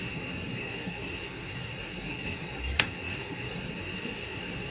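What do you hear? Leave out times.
3D printer running a print: a steady whir with a constant high whine from the print head's cooling fans, over an uneven low hum from the motors moving the head.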